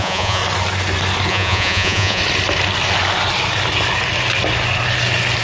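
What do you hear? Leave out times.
Chicken curry sizzling and bubbling in a pot while a wooden spatula stirs it, with a few light knocks of the spatula against the pot and a steady low hum underneath.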